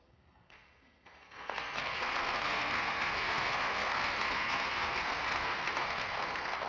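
Audience applauding: fairly quiet at first, then the clapping breaks out about one and a half seconds in and holds steady and loud.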